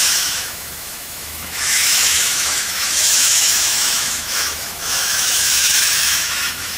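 Felt-tip marker drawn across flipchart paper, a scratchy hiss in three long strokes, the longest in the middle.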